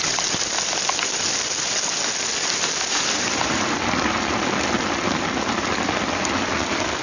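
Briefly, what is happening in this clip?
Heavy rain falling on an asphalt road.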